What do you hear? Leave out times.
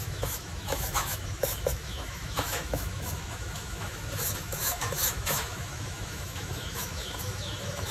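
Fingers rubbing and smudging charcoal on drawing paper, with faint, irregular scratchy strokes.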